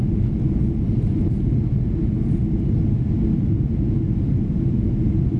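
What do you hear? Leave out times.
Steady low drone of a jet airliner in flight, engine and airflow noise heard inside the passenger cabin.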